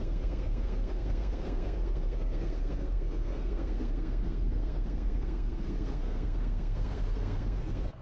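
Strong storm wind and heavy rain blowing steadily, with a deep rumble of wind buffeting the phone's microphone; it cuts off abruptly near the end.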